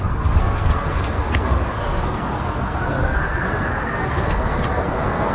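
Boeing 747-400's four turbofan engines at takeoff thrust on the takeoff roll: a steady, deep roar with a whine that rises slowly in pitch as the engines spool up.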